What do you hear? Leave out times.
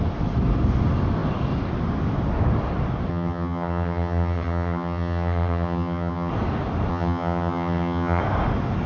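Boeing 737-800 jet engines through a touch-and-go: a steady roar.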